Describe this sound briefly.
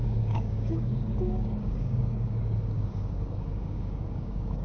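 Low engine rumble of a slow-moving motor vehicle, its low hum swelling and easing off several times.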